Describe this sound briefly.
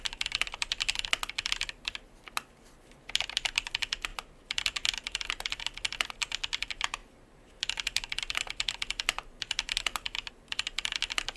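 Typing on a KBDfans 60% custom mechanical keyboard with lubed Tecsee Neapolitan Ice Cream tactile switches (POM stems, Krytox 105 lube) and White Pudding keycaps: fast runs of keystrokes broken by several brief pauses.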